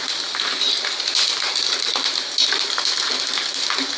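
Sago (tapioca) pearls deep-frying in hot oil, sizzling and crackling with many small pops as they puff up.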